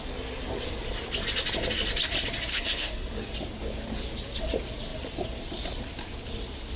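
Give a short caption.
Sparrows chirping in a nest box during a feeding: short, high-pitched cheeps repeated throughout, crowding into quick flurries several times.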